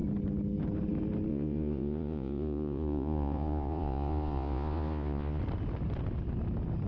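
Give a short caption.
Royal Enfield Interceptor 650's parallel-twin engine running through an AEW 2-into-1 aftermarket exhaust under hard riding, its revs climbing several times as it pulls through the gears.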